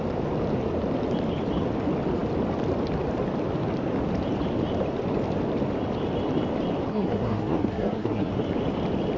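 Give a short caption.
River water flowing over and around rocks in a steady rush.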